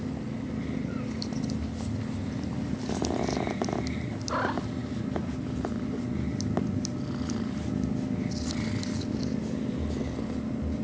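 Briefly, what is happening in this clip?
Kitten purring steadily close to the microphone while being stroked.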